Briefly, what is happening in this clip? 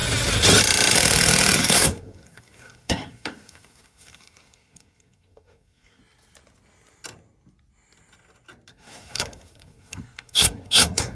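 Cordless drill driving self-drilling sheet-metal screws into a galvanized steel furnace vent pipe elbow.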